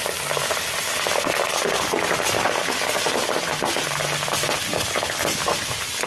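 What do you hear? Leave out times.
Hands mixing raw chicken feet with spice powder and oil in a steel bowl, giving irregular wet handling clicks.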